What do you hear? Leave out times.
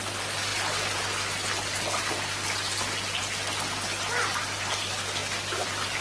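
A crowded mass of lele catfish thrashing in shallow water, making a steady, irregular patter of small splashes and slaps.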